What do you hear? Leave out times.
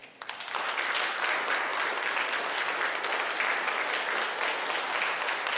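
The last piano chord dies away.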